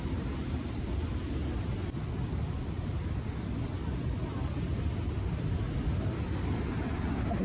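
Steady rushing of a tall waterfall and the white-water stream below it.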